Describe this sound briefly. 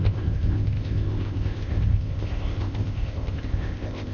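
Wind buffeting the microphone of a riding mountain biker, over a low rumble and small clicks and rattles from the bike on the trail.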